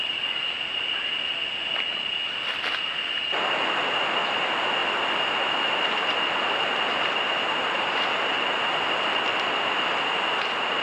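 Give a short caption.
Trail-camera recording of rainforest ambience: a steady high-pitched whine over constant hiss, with a few faint ticks.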